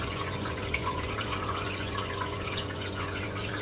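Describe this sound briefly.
Aquarium pump running: a steady trickling and bubbling of water over a constant low hum.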